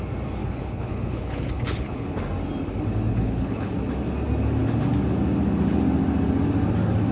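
City bus engine and drivetrain running as the bus drives, heard from inside the cabin, with a steady low hum that grows louder about halfway through. A sharp click or rattle about one and a half seconds in.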